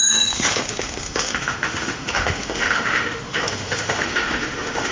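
A child's bicycle bell, rung several times in quick succession, rings out and fades away within the first half second. Light clinks and rattles follow as the small bicycle rolls on.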